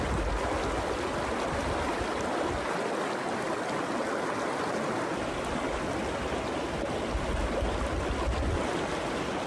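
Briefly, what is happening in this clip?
Shallow river running over rocks in small riffles: a steady rush of flowing water, with a low rumble coming and going.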